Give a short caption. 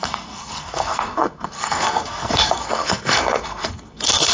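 Dry lasagna sheets being laid into a disposable aluminium foil baking tray: the thin foil crinkles and the stiff pasta clicks against it in irregular taps.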